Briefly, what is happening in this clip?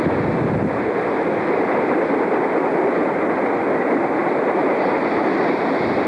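Electric multiple-unit train running on the track, a steady rumble of wheels on rail that holds level throughout.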